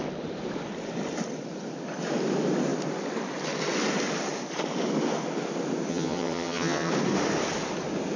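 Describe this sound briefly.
Sea waves washing onto a rocky shore.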